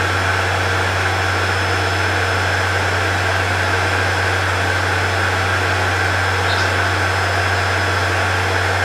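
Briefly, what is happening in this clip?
Power centrifuge running at speed, a steady low hum with an even whirring hiss, as it spins crude sunflower oil clean.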